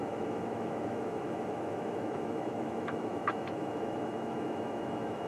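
Steady machinery hum with a thin, constant high whine, broken by three quick clicks a little past the middle and another at the very end.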